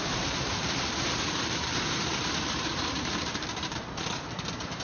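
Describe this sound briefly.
Multi-stage optical colour sorter running while sorting dried croton leaves.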